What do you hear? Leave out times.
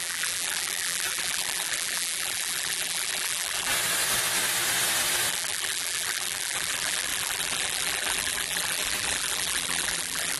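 Loud steady hiss with a faint low hum underneath.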